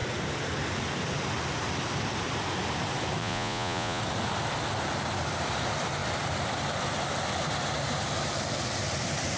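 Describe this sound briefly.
Creek water rushing over rocky riffles: a steady, unbroken rush of running water.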